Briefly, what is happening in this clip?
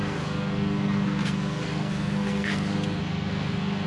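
A steady low mechanical hum from some running machine, with a few faint clicks and taps of parts being handled.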